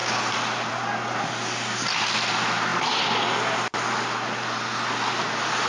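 Ice hockey play on the rink: skates, sticks and puck over a steady low hum, with two loud sharp hits about a second apart, around one and a half and two and a half seconds in.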